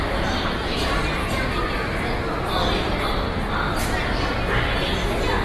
Tiantong Road Station, Shanghai - Toward the subway station
From shopping malls to metro station, The sound of the crowd, Station broadcast messages, Binaural recording, Zoom H6+ Soundman OKM II